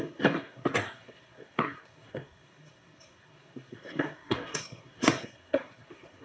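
Irregular plastic and metal clicks and knocks as an electric food chopper's stainless motor head is pressed and twisted onto its plastic lid, which won't seat easily. There are about a dozen sharp knocks; the motor is not running.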